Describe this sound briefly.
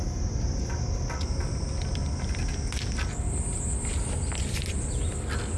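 Stray cats eating wet food from metal dishes, with scattered small clicks and lapping, over a steady high insect drone and a continuous low rumble.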